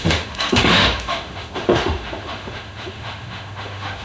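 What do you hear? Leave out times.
A dog panting hard while jumping at a balloon and batting it.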